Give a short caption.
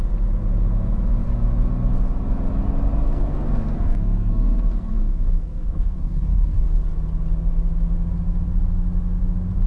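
BMW 530d E39's three-litre straight-six turbodiesel and its tyres on the road, heard from inside the cabin while driving: a steady deep engine drone over road rumble.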